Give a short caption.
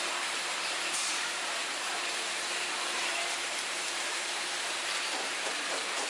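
Automatic bottle packaging line running: the conveyor and capping machine give a steady mechanical din.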